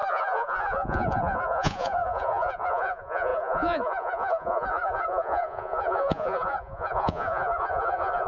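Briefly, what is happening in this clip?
Large flock of geese honking without a break, a dense overlapping chorus of many birds, with a few sharp clicks or knocks scattered through it.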